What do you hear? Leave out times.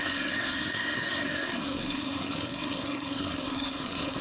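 Electric scroll saw running steadily with its blade cutting through small pieces of wood.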